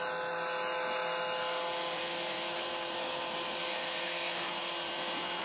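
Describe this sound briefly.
Wholesun electric pressure washer running steadily, its motor and pump giving a constant whine under the hiss of the high-pressure spray from the stock 2.6 nozzle, at about 900 PSI and 1.4 gallons per minute.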